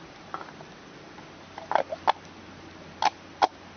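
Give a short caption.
Pestle knocking in a small clay mortar: irregular sharp knocks.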